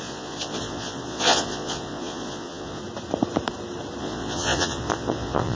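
A cat biting and tearing at a sheet of paper: a brief rustle of paper about a second in, then sharp crackles and snaps in two short clusters in the second half.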